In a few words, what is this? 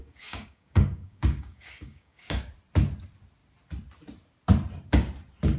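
footsteps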